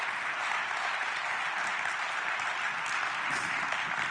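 A church congregation applauding steadily.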